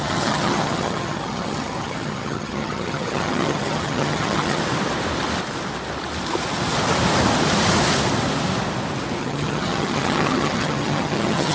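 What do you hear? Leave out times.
Ocean surf.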